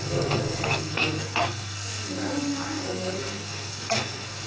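Steel spoon scraping chopped onions off a plastic chopping board into a non-stick frying pan, with sharp clinks of the spoon against the board and pan: three about a second in, and one loud one near the end.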